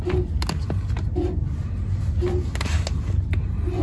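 Torque wrench working the 13 mm nut on a timing belt tensioner: scattered ratchet clicks and light metallic taps, the nut being tightened toward its 21 Nm setting, over a low steady hum.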